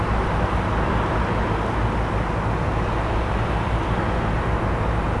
marienborn: gedenkstätte deutsche teilung - borderline: memorial of the german division
formerly border checkpoint helmstedt marienborn named "grenzübergangsstelle marienborn" (border crossing Marienborn) by the german democratic republic
borderline: may 9, 2011